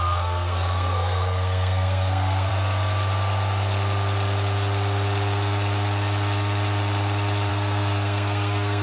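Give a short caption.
FoodSaver vacuum sealer's pump running steadily, pulling the air out of a bag around a piece of chicken until the bag is drawn tight.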